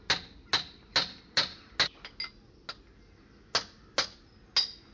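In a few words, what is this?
hammer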